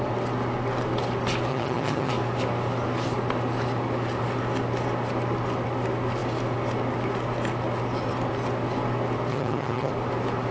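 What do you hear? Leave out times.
Steady machine hum, with faint soft ticks and taps of hands pressing and shaping sticky tapioca dough over a stainless steel bowl.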